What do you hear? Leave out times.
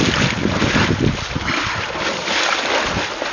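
Wind buffeting the microphone over water sloshing and splashing as a man wades through icy shallow water.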